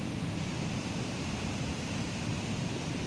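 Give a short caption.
Steady, unbroken rush of flowing floodwater from a swollen stream or river close by.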